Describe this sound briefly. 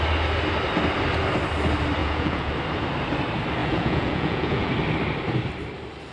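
A passing train.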